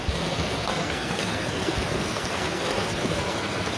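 Steady rush of running water, with a single sharp click about a second in.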